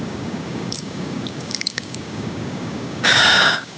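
A woman sighs into a close microphone: one breathy exhale about three seconds in, lasting about half a second. Before it there is near quiet with a couple of faint mouth clicks.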